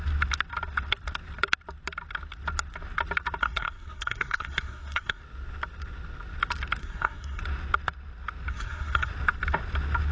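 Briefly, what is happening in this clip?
Wind rushing over the action camera's microphone on a Suzuki Burgman 650 maxi-scooter riding a wet road in rain, with a constant patter of sharp ticks from raindrops hitting the camera.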